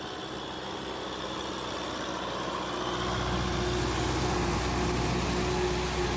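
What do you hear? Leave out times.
Kubota M6040SU tractor's diesel engine running under load while it works a rotary tiller and blade through wet rice-paddy mud.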